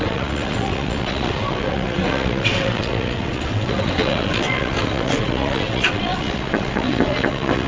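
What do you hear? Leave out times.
Bicycle with a front carrier rack rattling over cobblestones against a steady street rumble.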